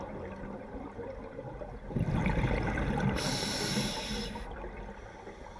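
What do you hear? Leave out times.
Scuba diver breathing through an open-circuit regulator underwater: a short hissing inhalation.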